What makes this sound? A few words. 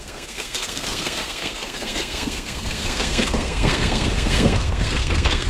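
mountain bike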